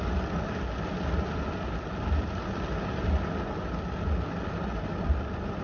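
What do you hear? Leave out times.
Heavy rain pelting a car's roof and windshield in a severe thunderstorm, heard from inside the car, with strong gusting wind and a constant low rumble.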